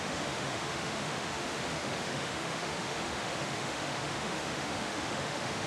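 Steady rushing of a fast mountain stream, an even noise without change.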